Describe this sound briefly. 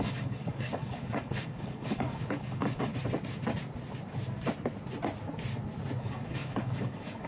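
Hands mixing and kneading flour dough for Jamaican boiled dumplings in a plastic bowl: scattered soft knocks and taps of hands and bowl over a steady low hum.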